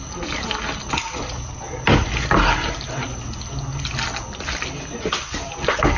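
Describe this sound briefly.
A wooden spoon stirring frozen mixed vegetables into a thick, creamy chicken mixture in a square nonstick pan, giving wet squelching and the occasional knock of the spoon against the pan.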